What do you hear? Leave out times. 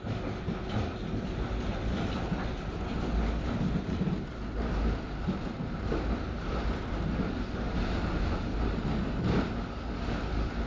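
Tatra T3 tram heard from inside the car as it runs along the track: a steady rumble of wheels on rail and running gear.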